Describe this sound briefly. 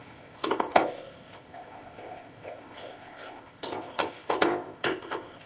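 A metal ladle stirring and scraping against a stainless steel pan, mixing sugar into thick, reduced milk.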